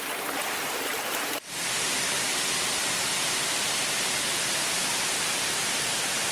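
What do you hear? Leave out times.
Water rushing over stones in a shallow rocky stream.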